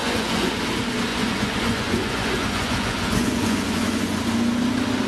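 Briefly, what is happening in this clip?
WWII-vintage Marine LVT amphibious tractor under way in water: its engine runs loudly and steadily while its tracks churn up spray beside the hull.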